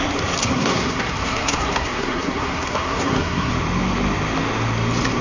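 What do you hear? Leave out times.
A dog's collar tags jingling in scattered light metallic clicks as a border collie jumps and twists about.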